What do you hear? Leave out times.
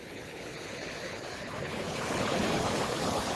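Sea surf breaking and washing up the shore.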